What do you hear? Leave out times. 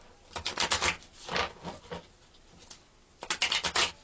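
A deck of oracle cards being shuffled by hand: soft card slides and flicks throughout.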